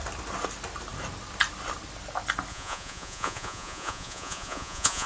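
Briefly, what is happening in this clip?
Close-up eating sounds: chewing and crisp crunching bites of raw apple, with occasional clicks of cutlery and dishes.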